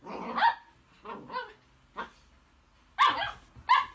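Italian greyhound giving about five short, sharp barks in excited play, the loudest about half a second in and a little after three seconds.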